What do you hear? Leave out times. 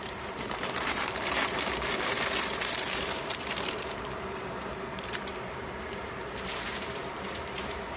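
Chicken pieces sizzling and bubbling in sauce in a stainless steel pan, over a steady hum.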